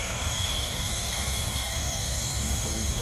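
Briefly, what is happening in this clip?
Compressed gas hissing steadily from a cylinder through the regulator and fill hose into a dry-rotted latex balloon.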